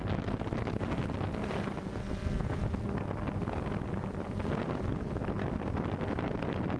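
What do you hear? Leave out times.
Blade quadcopter's electric motors and propellers heard from the drone's own onboard camera: a steady hum with a slightly wavering pitch.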